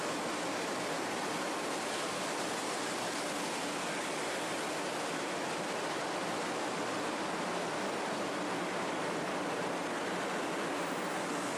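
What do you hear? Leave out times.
500 Series Shinkansen pulling in along the platform: a steady, loud rushing of wheels and air that holds at one level throughout.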